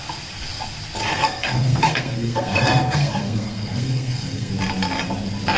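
Onion, ginger-garlic and spice masala sizzling in hot oil in a pan while it is stirred, with about five scraping strokes against the pan, the loudest near the end. The masala is being sautéed until its raw smell goes.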